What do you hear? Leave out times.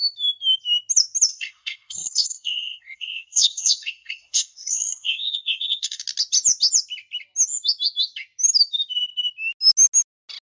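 Male tledekan gunung, a Cyornis blue flycatcher, singing without pause: a fast, varied stream of high whistled phrases, up-and-down sweeping notes and quick trills.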